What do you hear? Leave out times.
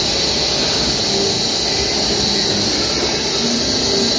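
CNC mill cutting a worm screw from a polyethylene bar turned on a rotary axis: the spindle and end mill run steadily under a jet of flood coolant. A continuous high-pitched whine and hiss.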